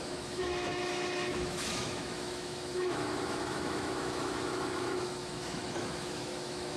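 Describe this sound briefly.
Cincinnati 230-ton CNC hydraulic press brake cycling through a bend sequence: a whine starts and stops in about five bursts as the ram and backgauge move.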